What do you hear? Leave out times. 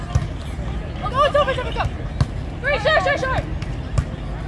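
Several sharp slaps of hands and forearms striking a beach volleyball during a rally.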